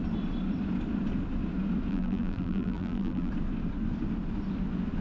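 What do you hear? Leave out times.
Steady low rumble of wind buffeting the microphone and tyres running over rough street pavement while riding a bicycle.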